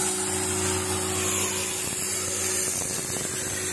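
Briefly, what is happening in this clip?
High-pressure water washer running steadily: a machine hum with the hiss of the water jet. The jet is blasting barnacles and growth off a fishing boat's hull.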